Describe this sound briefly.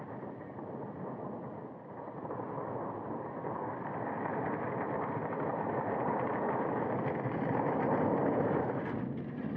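A road-closed sign being dragged over a gravel road, a continuous scraping that grows louder as it is brought closer.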